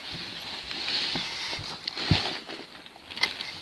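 Handling noise as toys and a plastic toy bed are moved about: rustling and a few light knocks, with the sharpest knocks near the end.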